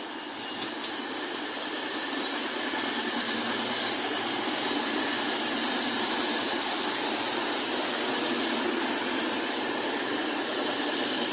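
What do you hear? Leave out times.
East Midlands Railway Class 222 Meridian diesel multiple unit arriving into the platform.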